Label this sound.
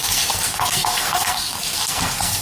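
slime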